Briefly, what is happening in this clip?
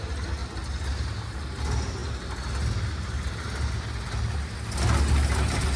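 1949 Ford Anglia E494A's side-valve four-cylinder engine idling steadily with a low drone.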